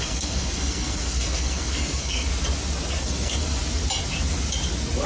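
Knife and fork cutting into a large grilled steak on an iron sizzle platter: metal cutlery clicking and scraping against the plate in about six sharp ticks, scattered irregularly, over a steady hiss.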